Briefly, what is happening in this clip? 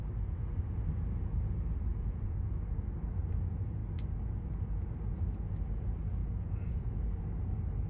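Steady road and engine rumble heard from inside a car cruising on a motorway.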